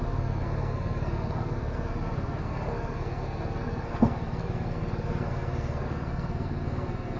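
TVS Apache RR 310's single-cylinder engine running steadily, with one short knock about four seconds in.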